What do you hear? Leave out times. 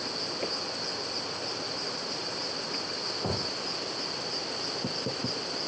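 Glacial river rushing in a steady hiss.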